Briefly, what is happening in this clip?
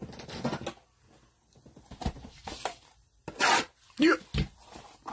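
Plastic shrink-wrap and the cardboard of a Panini Prizm football blaster box being torn open by hand, in irregular bursts of tearing and crinkling with short pauses.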